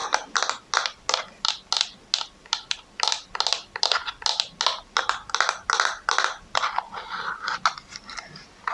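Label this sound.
fingernail tapping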